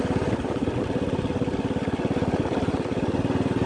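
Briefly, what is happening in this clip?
Motorcycle engine running steadily while riding along at low speed, with a low rumble underneath.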